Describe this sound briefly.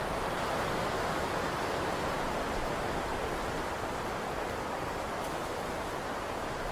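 Winter wind blowing steadily.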